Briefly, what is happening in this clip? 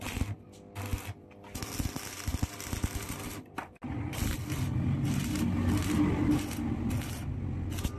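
Stick (arc) welding on square steel tubing.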